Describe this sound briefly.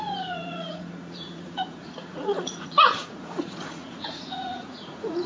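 Small curly-coated dog whining in a string of high, sliding whimpers while being petted.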